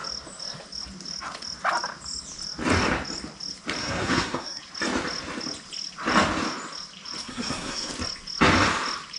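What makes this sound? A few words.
breathing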